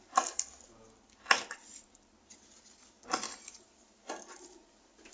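Short clatters of kitchen pots and utensils being handled, four or five of them spaced a second or so apart.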